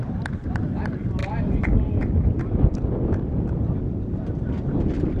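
Open-air football pitch sound: a steady low rumble of wind on the microphone, distant shouting from players, and a run of short, sharp clicks or taps.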